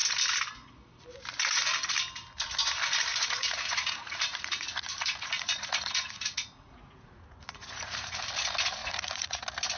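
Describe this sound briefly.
Wood pellets poured from a plastic cup into a perforated metal hobo stove burner, clattering against the metal and each other in several pours with short pauses between.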